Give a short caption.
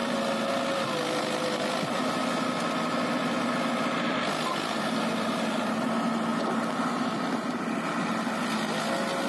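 Mahindra Arjun Ultra-1 555 DI tractor's diesel engine running steadily while the tractor is stuck in deep mud.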